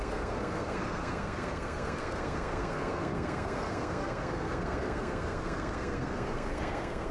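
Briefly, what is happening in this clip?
Steady loud rushing rumble of wind buffeting the microphone, with sea surging against the rocky cliffs below.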